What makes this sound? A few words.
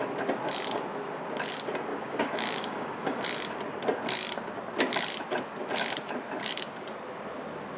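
ratchet wrench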